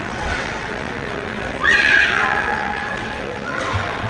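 A single loud, high-pitched yell about two seconds in, falling in pitch and lasting about half a second, over the low chatter of a hockey rink.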